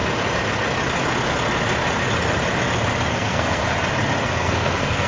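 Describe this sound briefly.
Peterbilt tractor-trailer's diesel engine running as the rig pulls out and drives off along the street, over steady traffic noise.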